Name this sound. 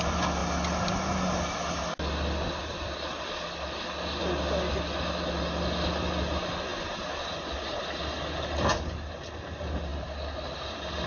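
heavy machinery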